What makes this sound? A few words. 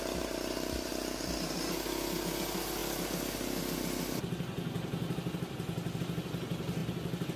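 boat engine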